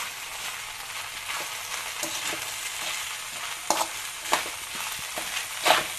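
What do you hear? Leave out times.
Sliced ivy gourd stir-frying in a metal kadai: a spatula scrapes and knocks against the pan over a sizzle.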